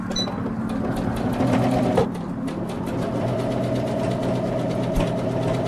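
Emerald 203 electric sewing machine stitching through layered plaid pot-holder fabric, running steadily with rapid needle strokes. A single sharp click comes about two seconds in.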